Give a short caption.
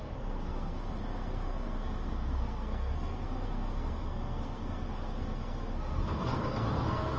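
Mercedes-Benz Citaro C2 city bus with a Voith automatic gearbox running: a steady diesel engine and road noise.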